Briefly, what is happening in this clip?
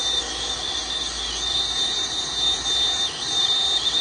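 Hand-held gas torch burning with a steady hiss as its flame heats a rusted muffler seam. A steady high tone runs through the hiss.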